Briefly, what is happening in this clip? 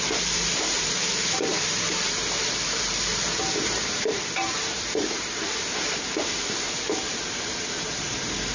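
Chopped tomatoes, onions and green chillies sizzling in oil in a metal pot as they are stirred with a spoon: a steady frying hiss.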